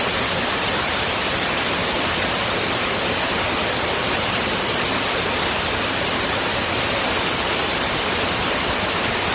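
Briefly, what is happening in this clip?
Steady rushing of the waterfall and the water running through the rocky creek below it: an even hiss with no breaks.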